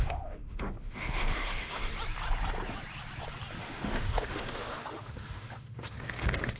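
Baitcasting reel cranked fast to retrieve the line, a dense whirring hiss with many small clicks. Near the end come a few knocks of handling as the rod is swung up.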